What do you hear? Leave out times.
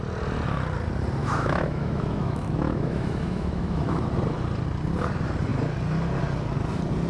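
A motor vehicle's engine running steadily with a loud low rumble, heard on board, with a few sharp clattering knocks early on.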